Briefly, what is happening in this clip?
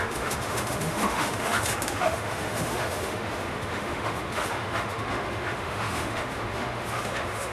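A German shepherd-type dog and a black puppy play-fighting, with short, scattered dog vocal sounds and mouthing noises, the sharpest a few times through.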